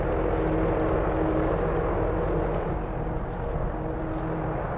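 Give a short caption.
Large LNG-powered container ship passing close by.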